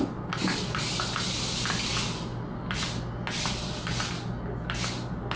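Adventure Force Stunt Runner toy RC car driving on tile floor: its small electric motors whir in repeated short bursts as the throttle is pressed and released, with a few light clicks and knocks.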